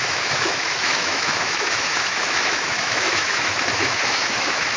Fährweg, Rathen, Deutschland - Lichterbrunnen, light fountain
strolling around the fountain at night. It just has stopped its illumination of changing colors, mostly purple...
(Sony PCM D50 int. mics.)
Rathen, Germany